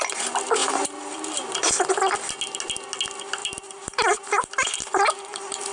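Hand tools on the car's underside: a run of sharp metallic clicks and clinks as a wrench and socket work a bolt. A few short squeaks come around the middle.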